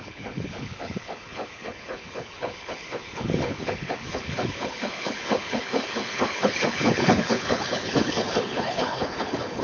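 Narrow-gauge steam locomotive pulling away with its train: quick, even exhaust chuffs over a steady steam hiss, growing louder as it passes close by, then the carriages rolling past near the end.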